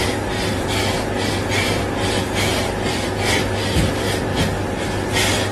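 A man breathing hard and fast during burpee push-ups, about two sharp breaths a second. A soft thud about three and a half seconds in, as his bare feet land on the tiled floor when he jumps them in.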